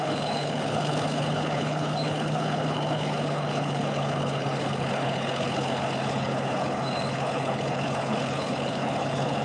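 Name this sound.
bulldozer engine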